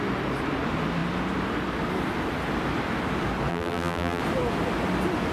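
A loud rushing noise cuts off abruptly just after the start, leaving a steady outdoor noise with faint distant voices.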